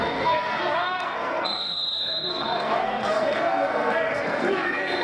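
Voices of coaches and spectators calling out, echoing in a gymnasium, with a low thump at the start. About two seconds in there is one short, high whistle blast from the referee.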